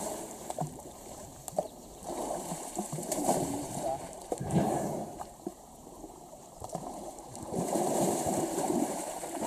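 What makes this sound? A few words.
water splashing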